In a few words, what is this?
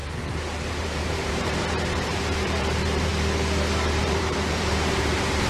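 track loader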